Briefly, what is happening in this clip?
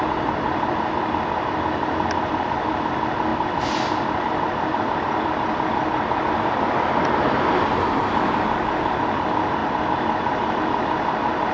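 Fire department ladder truck's diesel engine idling steadily.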